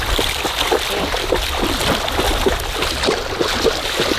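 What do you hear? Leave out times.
Water sloshing and splashing from wading through shallow marsh water, in quick, uneven repeated strokes, over a low rumble of wind on the microphone.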